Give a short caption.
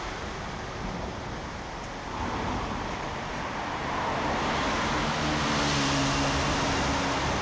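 Expressway traffic passing close by, a continuous loud rush of tyres and engines that swells as vehicles go past.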